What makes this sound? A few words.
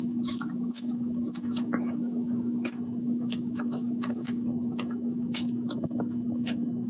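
toy bell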